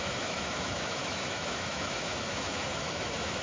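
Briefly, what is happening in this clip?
Kravica waterfalls, white water pouring over tufa cliffs, making a steady, unbroken rush.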